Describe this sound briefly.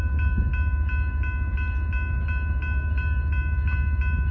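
Railroad grade-crossing bell ringing steadily while an approaching diesel locomotive sounds its horn.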